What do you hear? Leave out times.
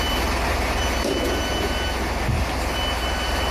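A stopped passenger train's door-warning tone sounds in long steady beeps, three in all, as the doors open. Underneath runs the train's steady low rumble.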